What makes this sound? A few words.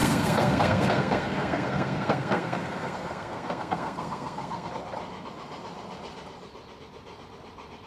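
steam train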